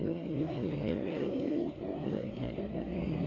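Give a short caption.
Onboard sound of a motocross bike's four-stroke engine.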